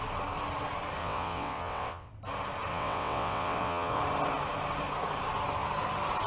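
Electric hand blender running in a tall plastic beaker, blending a green liquid mixture. It cuts out for a moment about two seconds in, then runs again steadily.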